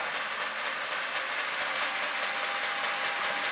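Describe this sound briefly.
Sawmill machinery.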